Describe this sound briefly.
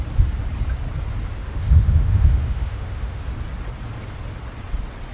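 Steady hiss of rain, with two spells of low rumbling.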